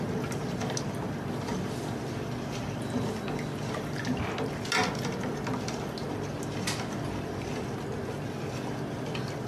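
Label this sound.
spoon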